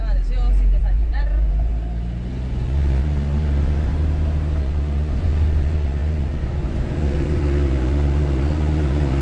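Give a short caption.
Truck engine running steadily as heard from inside the cab on a rough road.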